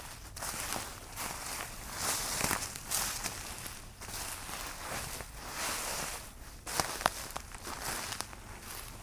Chaumont-Gistoux, Belgique - Dead leaves
Walking in a thick mat of dead leaves in a quiet forest.
Chaumont-Gistoux, Belgium, 10 September 2016, 11:40